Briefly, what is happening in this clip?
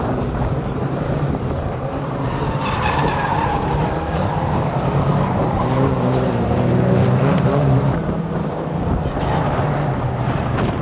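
Several old banger-racing saloon cars with small engines running and revving together around an oval track, engine pitch rising and falling, with tyres skidding and squealing.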